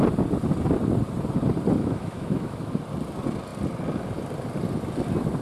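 Wind buffeting the microphone in irregular gusts, over the rush of breaking surf.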